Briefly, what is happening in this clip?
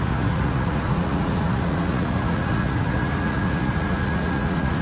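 Steady hum of running industrial plant machinery, electric motors and fans, with a constant low drone. A faint high whine strengthens now and then.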